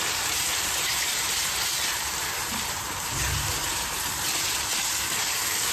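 Thick onion-tomato masala sizzling steadily in oil in a stainless steel pan while a silicone spatula stirs and scrapes it. The masala is well fried, its oil separating out.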